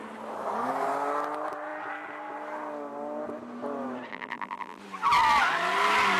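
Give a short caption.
BMW E30 325i rally cars' straight-six engines revving hard and changing gear as they pass one after another, the engine note rising and falling in pitch.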